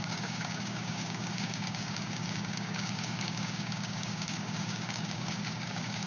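Fire truck engine idling with a steady low hum, under the scattered crackles and pops of a wooden house burning.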